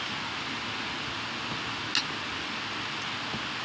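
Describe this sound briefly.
Computer mouse clicking: about five sharp, separate clicks at irregular intervals over faint room tone, as an on-screen image is selected and resized.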